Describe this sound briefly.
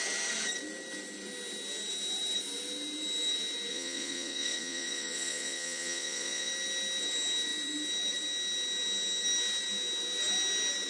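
Makita trim router spinning as the spindle of a CNC milling machine, a steady high whine with the cutter routing a groove into a wooden board, and a vacuum hose drawing off the chips.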